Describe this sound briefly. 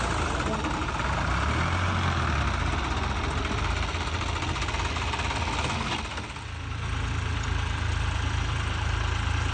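New Holland 3630 TX Super tractors' three-cylinder diesel engines running under load while pulling rotary tillers through the soil.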